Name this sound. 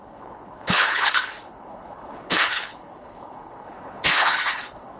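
air pistol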